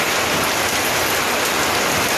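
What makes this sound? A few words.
rain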